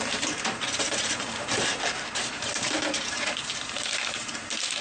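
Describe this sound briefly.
Plastic seasoning sachet crinkling as it is torn open and shaken out over dry instant noodles.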